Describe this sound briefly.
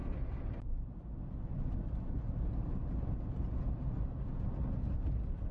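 Steady road and engine noise heard from inside a moving truck's cab, mostly a low rumble, with a few brief dips in loudness.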